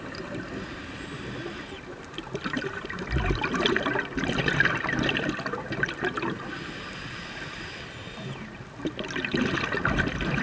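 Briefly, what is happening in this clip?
Scuba breathing through a regulator underwater.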